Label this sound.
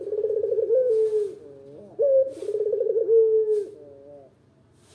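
dove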